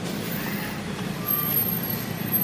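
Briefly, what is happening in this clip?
Steady low rumble of a motor vehicle engine running, with faint thin high-pitched tones now and then above it.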